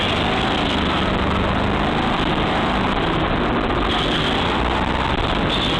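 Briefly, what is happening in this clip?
Go-kart engine running under driving, its pitch rising and falling repeatedly as the throttle is opened and eased through the track's corners. Loud throughout.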